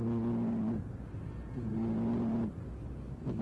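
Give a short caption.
A cat snoring in deep sleep.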